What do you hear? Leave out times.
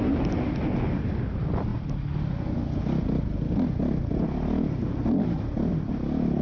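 Yamaha YZ250F dirt bike's single-cylinder four-stroke engine being ridden hard, its note rising and falling constantly with the throttle, with a few brief drops when the rider backs off.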